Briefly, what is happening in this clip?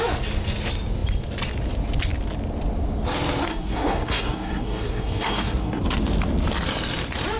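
Short rising animal calls in clusters, a few at a time, over a steady low rumble of wind and handling noise on the microphone.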